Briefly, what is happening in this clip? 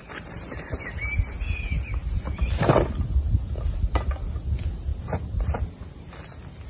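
A steady high-pitched insect buzz.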